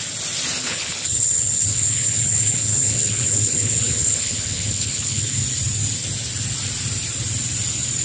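Continuous high-pitched insect drone over a low, steady rumble.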